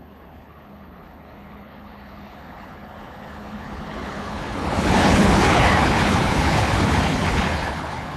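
GWR Class 800 IET bi-mode train (800018) approaching and passing through the station. Its rolling noise builds steadily, is loudest for a couple of seconds from about four and a half seconds in, then fades as it goes by.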